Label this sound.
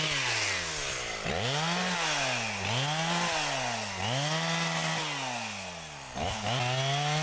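power tool engine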